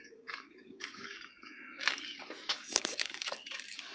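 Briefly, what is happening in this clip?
Clicks, knocks and rustling from handling the van's door and the ignition key, with no engine running.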